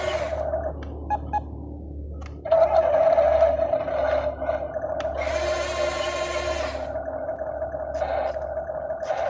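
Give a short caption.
Electric drive motors and plastic gearboxes of a radio-controlled toy tracked dump truck whining in spurts as it drives, with a steady hum underneath.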